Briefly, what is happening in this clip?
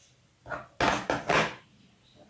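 Metal springform cake tin being handled to release a cake.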